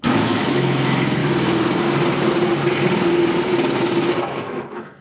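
A power tool cutting a round hole through a thin sheet-metal wall, running steadily with a dense, even noise and a steady hum. It starts abruptly just after the start and fades out near the end.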